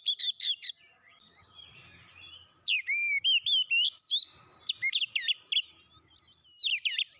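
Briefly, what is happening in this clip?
Male Oriental magpie-robin singing.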